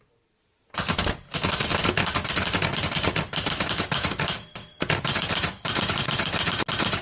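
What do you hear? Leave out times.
Typewriter keys clacking.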